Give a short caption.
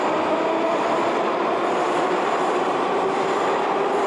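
Moscow Metro train running on the rails in an underground station.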